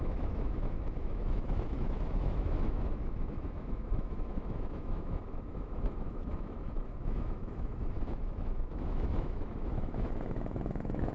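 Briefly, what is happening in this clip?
Steady low noise of a vehicle travelling on the road: engine running and road and wind noise together, unchanging throughout.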